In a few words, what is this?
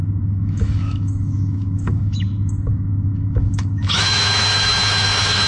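cordless drill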